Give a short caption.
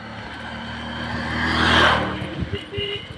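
A motor vehicle passing by on the road.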